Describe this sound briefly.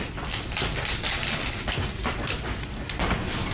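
Scattered faint clicks, taps and knocks of a person moving about and handling small items, fetching a pack of penny sleeves.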